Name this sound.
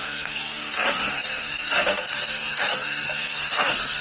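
brush cutter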